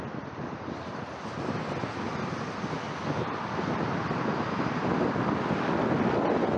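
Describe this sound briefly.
Wind buffeting the microphone of a moving car, over tyre and road noise.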